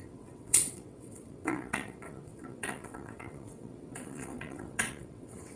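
Scattered light plastic clicks and knocks from a chainsaw tank cap being handled and screwed shut, the sharpest about three-quarters of a second in and a few more spread through the rest.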